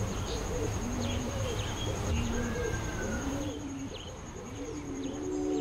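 Bird ambience of doves cooing over and over, with a few small birds chirping faintly above them.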